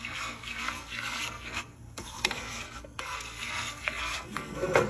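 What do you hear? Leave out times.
A spoon stirring instant mashed potatoes in a stovetop pot, scraping and clinking against the metal, with a few brief pauses.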